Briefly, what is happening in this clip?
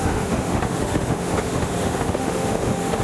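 Motorboat engine running steadily under way, with wind buffeting the microphone.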